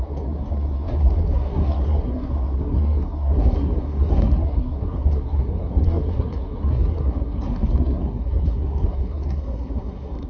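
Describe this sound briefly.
Cabin noise inside a moving double-decker bus: a steady low rumble of engine and road, with a few louder knocks and jolts.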